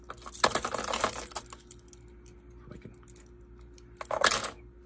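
Hard plastic crankbaits and their hooks clicking and clattering against each other and a plastic tackle box as they are picked out by hand. There is a flurry of clicks in the first second or two, scattered clicks after, and another burst near the end.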